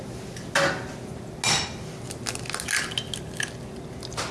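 An egg cracked against the rim of a ceramic dish: two sharp knocks about a second apart, the second the louder, then a few light clicks and crackles as the shell is pulled apart.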